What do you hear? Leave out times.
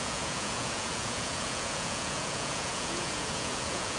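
Steady rushing of an outdoor cascade fountain, water falling down a wall and over stone steps.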